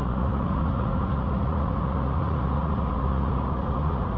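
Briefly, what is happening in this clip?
Cab interior sound of a 1994 Dodge Ram 2500's 5.9 Cummins inline-six turbodiesel cruising at about 60 mph: a steady low engine drone mixed with road noise.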